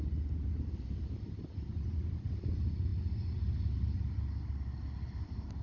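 CSX diesel locomotives running, a steady low engine rumble as they pull a freight train out of the yard.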